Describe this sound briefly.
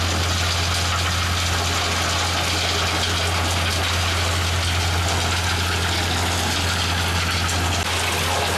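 Gold-mining trommel running: a steady low drive hum under the dense hiss of water spray and material churning in the turning drum, with the drum's gear drive working.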